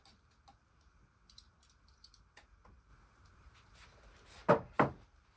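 A plate of food set down on a wooden table: two sharp knocks in quick succession near the end, after light clicks of metal tongs serving vegetables.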